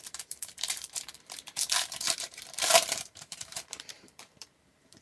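Foil trading-card pack wrapper crinkling as it is torn open by hand, in quick rustling crackles that are loudest about three seconds in. It is nearly quiet for the last second or so.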